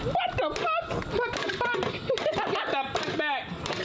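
Several excited men's voices, exclaiming and laughing over one another, with a few short sharp clicks among them.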